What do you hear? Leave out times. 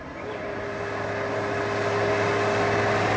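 A van drives past close by.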